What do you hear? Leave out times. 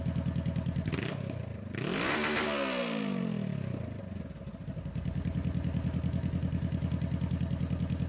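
2014 Honda CBR500R's parallel-twin engine through a straight-pipe exhaust.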